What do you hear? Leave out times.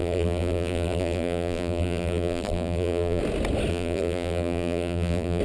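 Mountain bike riding along a dirt trail: a steady rumble of tyres on the ground and rattling from the bike, with a few sharp clicks.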